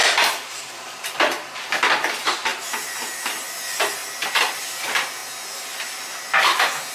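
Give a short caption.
Irregular clatter: sharp knocks and metallic clinks, dozens of them at uneven spacing, from wooden cabinet parts and metal kitchenware being handled under a kitchen sink.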